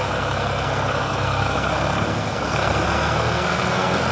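Sonalika DI 35 tractor's diesel engine running steadily at low speed while its hydraulic tipping trailer is raised to dump soil; the engine note shifts slightly about three seconds in.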